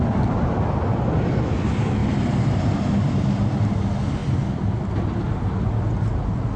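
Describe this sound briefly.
Street traffic.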